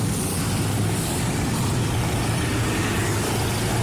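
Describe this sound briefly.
Engines of several six-wheeled amphibious ATVs running and accelerating as the machines drive past on a dirt track.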